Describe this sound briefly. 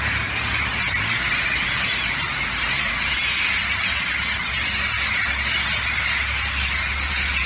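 A flock of wild parrots calling from the treetops, many calls overlapping without a break.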